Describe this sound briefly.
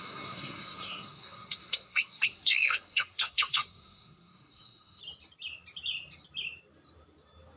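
Striated grassbird (cica koreng) singing.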